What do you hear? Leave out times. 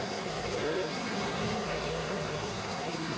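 Walking excavator's diesel engine and hydraulics running steadily as the machine moves.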